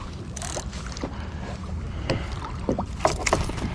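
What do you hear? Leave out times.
Small barracuda splashing at the surface beside a plastic kayak as it is landed.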